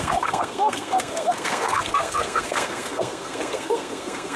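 Chickens clucking in many short calls, with water splashing.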